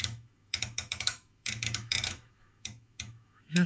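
Front-panel knobs and rotary selector switch of a Heathkit OS-2 oscilloscope being turned by hand: irregular sharp clicks, some in quick runs of three or four.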